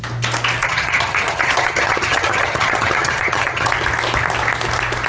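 A small audience applauding: many scattered hand claps over a steady low hum.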